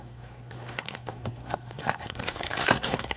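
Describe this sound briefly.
A blind box's packaging being opened by hand.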